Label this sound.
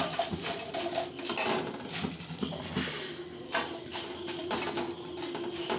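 kitchen utensils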